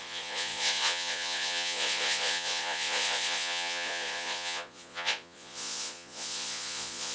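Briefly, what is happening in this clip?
Small handheld air-powered tool working the edge of HPL laminate: a high whine with hiss and rasping, in several runs with short breaks between them.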